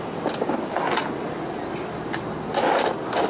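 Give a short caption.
Irregular clicks, knocks and clattering as a wooden field easel's paint box is set up: metal paint tubes and brushes shifted and knocked about in the tray and the easel's fittings handled.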